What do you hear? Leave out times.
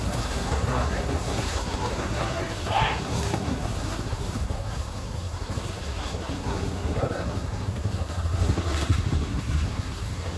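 Auto-rickshaw engine running steadily as the vehicle drives along, heard from inside the open passenger cabin as a continuous low drone.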